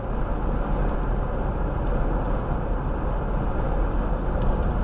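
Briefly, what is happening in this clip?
Car cruising at about 30 mph, heard from the cabin: steady road and tyre noise with a low rumble.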